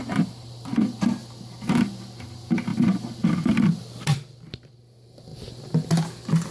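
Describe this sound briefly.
Plastic clicks, knocks and rattles of a Dyson DC25 vacuum's detached parts (cyclone, clear dust bin, filters) being handled and set down, with the machine switched off.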